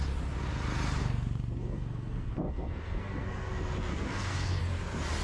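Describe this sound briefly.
Motorcycle engines running with a steady low rumble.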